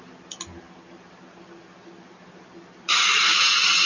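Two faint quick computer-mouse clicks about half a second in, then near the end a sudden steady hiss lasting about a second.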